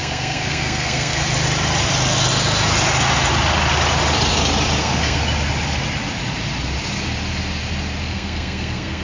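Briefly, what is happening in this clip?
A motor vehicle passing on the road.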